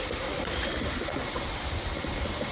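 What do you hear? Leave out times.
Skateboard wheels rolling fast on smooth polished concrete, a steady rumble with wind on the microphone.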